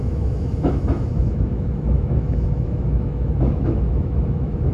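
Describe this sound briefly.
Cabin sound of a Kintetsu 6400 series electric train running through a station: steady low rumble of the wheels on the rails with a steady hum, and a few short clacks from the wheels over rail joints.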